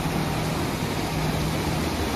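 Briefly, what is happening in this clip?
A large waterfall's steady, loud rush of falling water.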